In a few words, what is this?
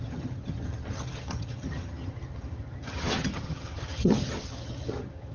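bubble wrap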